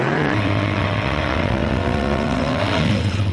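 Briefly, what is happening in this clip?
Drag-race car engines at a dragstrip.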